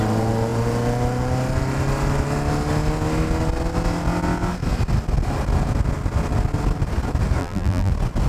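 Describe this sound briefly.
1999 Honda Civic's engine accelerating hard.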